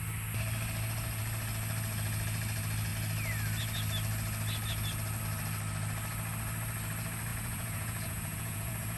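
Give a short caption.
Engine of a walk-behind hand tractor running steadily as it works a flooded rice paddy: an even, unbroken low hum.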